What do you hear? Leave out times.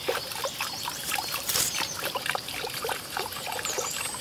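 Water trickling and splashing steadily from a bamboo pipe onto a small bamboo water wheel and into a shallow pond. Birds chirp in short bursts several times over it.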